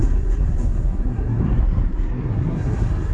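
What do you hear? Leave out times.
Car driving at road speed: a steady low rumble of road and engine noise.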